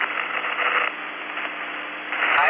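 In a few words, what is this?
radio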